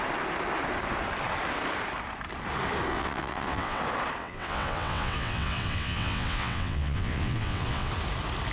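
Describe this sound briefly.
Edges carving and scraping across packed piste snow through a run of turns: each turn a swell of hiss, with short breaks between, over wind rumble on the microphone.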